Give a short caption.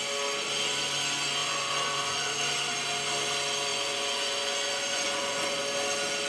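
5-axis CNC router spindle milling an aluminium part: a steady multi-tone machine whine over continuous cutting noise, with a lower hum that drops out briefly now and then as the tool path changes.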